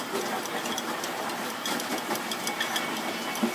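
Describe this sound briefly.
Front-loading washing machine running a wash cycle: the drum turning and the laundry tumbling and sloshing in the water, with light clicks and knocks throughout.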